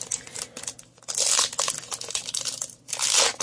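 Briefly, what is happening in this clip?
A baseball card pack being torn open by hand.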